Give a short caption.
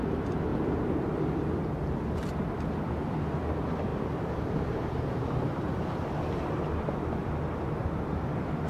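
Boeing 757-200 jet engines at takeoff thrust, heard from a distance as the airliner rolls down the runway: a steady low rumble with a hum underneath.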